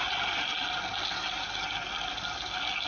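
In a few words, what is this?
water heating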